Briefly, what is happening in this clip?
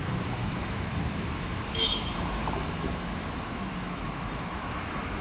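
Road traffic running steadily.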